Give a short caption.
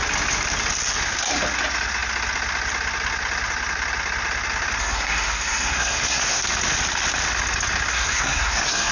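Powertrac tractor's diesel engine running as the tractor reverses, pushing its rear-mounted land leveller into a heap of dung; the engine sound swells and eases several times as the load changes, with a few sharp knocks.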